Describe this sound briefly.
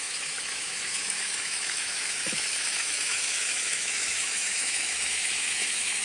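Chicken stew ingredients sizzling steadily over a wood fire.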